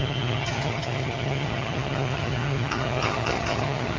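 Metal spatula stirring chunks of potato, pointed gourd and onion in a kadhai, with a few clinks and scrapes against the pan about a second in and again near the three-second mark, over a steady background hum.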